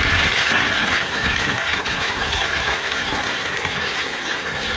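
A vehicle engine running steadily at idle.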